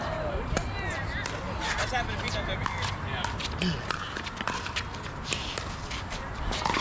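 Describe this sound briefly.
Pickleball paddles hitting a hard plastic ball, sharp pops coming irregularly throughout during rallies.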